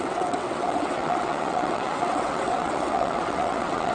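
Japanese railway level-crossing warning bell ringing, a single repeated ding about twice a second, which signals an approaching train. It sounds over a steady rushing noise.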